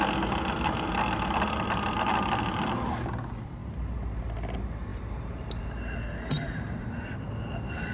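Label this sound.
milling machine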